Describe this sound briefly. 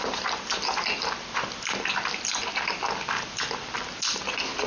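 Close-up eating sounds of a person chewing a mouthful of rice and noodles eaten by hand, with many small wet smacks and clicks from the lips and mouth.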